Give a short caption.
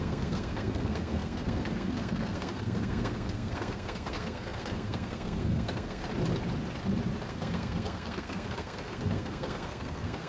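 Steady heavy rain falling.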